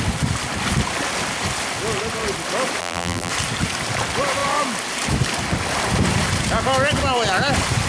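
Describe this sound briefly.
Wind rumbling and buffeting on the microphone over open water.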